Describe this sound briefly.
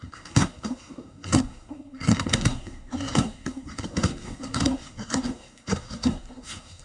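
Hand chisel cutting and scraping wood away from a carved woodblock as the background around the carving is cleared.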